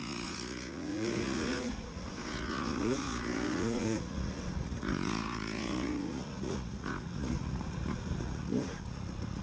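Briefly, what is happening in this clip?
KTM 300 two-stroke dirt bike engine revving up and down as it is ridden along a rough trail, its pitch rising and falling again and again, with wind rush and scattered knocks of the bike over the ground.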